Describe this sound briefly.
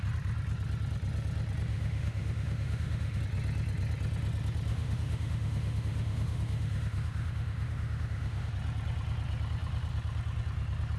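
A 2020 Yamaha VMAX's 1,679 cc V4 engine idling with a low, steady note, sounding healthy.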